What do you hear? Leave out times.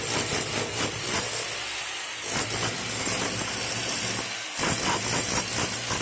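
Handheld electric wall cutter running with its blade grinding a groove into brick, a loud steady cutting noise that dips briefly several times as the blade is eased off and pressed back into the wall.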